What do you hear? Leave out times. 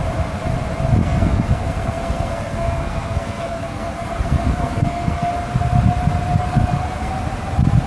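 An approaching tram's electric motors whining.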